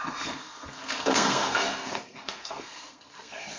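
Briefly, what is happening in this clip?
Cat litter being scooped in a plastic litter box: irregular bursts of gritty scraping and rattling, with small clinks and knocks.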